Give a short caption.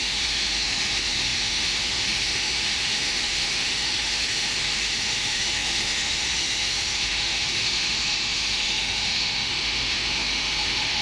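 Sawmill log band saw running steadily, with a continuous high-pitched hiss of the blade.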